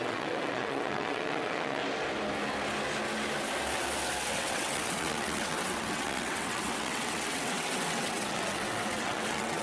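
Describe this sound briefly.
NASCAR Whelen Modified race cars' V8 engines running at speed as the field laps the oval, a loud, steady blend of several cars' engine noise.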